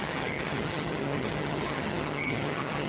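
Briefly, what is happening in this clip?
Freight cars rolling past at speed: a steady rumble and clatter of steel wheels on the rails, with scattered clicks.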